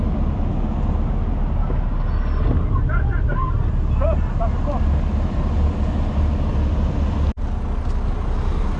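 Steady low drone of a semi-truck's engine heard inside the cab, with a faint voice in the middle. The sound cuts out abruptly for an instant about seven seconds in.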